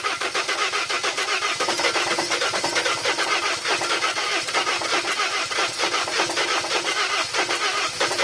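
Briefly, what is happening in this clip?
Dodge Sprinter van's diesel engine cranking on the starter for a long stretch without catching, a steady fast churning. The engine cranks but will not fire because it has lost fuel pressure, with air in the fuel lines.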